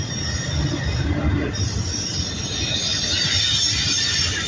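Freight train of empty double-stack well cars rolling past, wheels rumbling on the rails. About one and a half seconds in, a high steady wheel squeal sets in, loudest just past the middle and easing off near the end.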